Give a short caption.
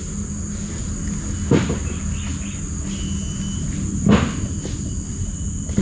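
Insects trilling steadily, with short chirps repeating over a low rumble. A few sharp knocks stand out.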